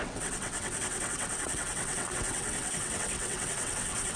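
Blue coloured pencil shading on paper: quick, even back-and-forth scratchy strokes, about five a second, as an area is filled in with colour.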